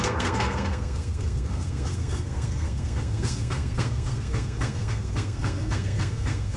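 Metalworking shop machinery running with a steady low hum, with a rapid, fairly regular run of sharp metallic clicks and knocks over it.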